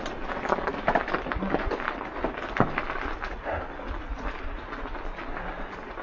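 Crunching over snowy ground: a quick, irregular run of crunches and clicks with a steady hiss behind it.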